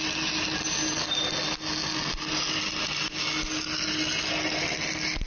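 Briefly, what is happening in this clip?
Stick (shielded metal arc) welding on a steel vessel: the arc crackles and hisses continuously, with occasional sharp pops and a steady low hum underneath.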